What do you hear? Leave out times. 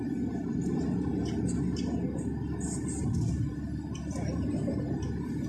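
Steady low road and engine rumble heard inside a moving car's cabin at highway speed.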